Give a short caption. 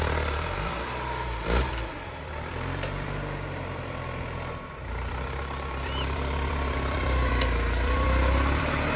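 Case IH tractor's diesel engine running under load while pulling a mounted reversible plough through the soil.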